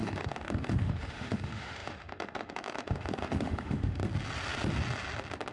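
Aerial fireworks going off in quick succession: a dense run of crackling and popping over repeated deep booms from the bursting shells.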